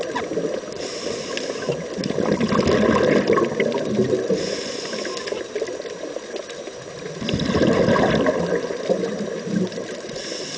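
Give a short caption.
Scuba diver breathing through a regulator underwater.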